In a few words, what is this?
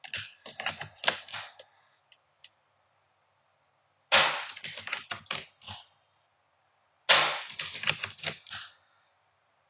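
airsoft rifle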